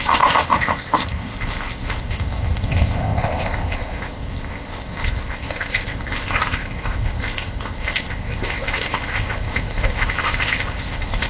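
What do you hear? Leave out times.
Backyard chickens (Black Sexlink, Australorp and Cuckoo Marans hens with a Silver Spangled Hamburg rooster) clucking softly and pecking at grass.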